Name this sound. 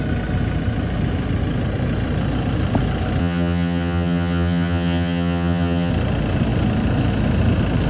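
bird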